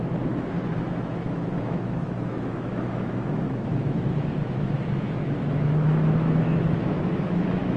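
City street traffic: a steady rumble of passing vehicle engines and road noise, with a low engine drone swelling a little about five and a half seconds in.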